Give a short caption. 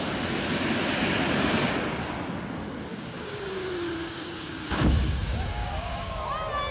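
Jet engine mounted on a golf cart running with a high turbine whine, letting out sudden loud bursts of flame from its exhaust several times.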